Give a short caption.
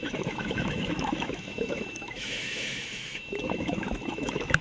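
Scuba diver breathing through a regulator.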